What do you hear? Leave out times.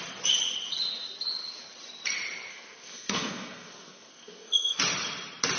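Basketball bouncing on a hardwood gym floor with irregular spacing, about eight bounces echoing in the hall, mixed with short high sneaker squeaks.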